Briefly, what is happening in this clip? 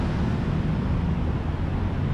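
Busy city street noise: road traffic running past with a steady low rumble and hiss.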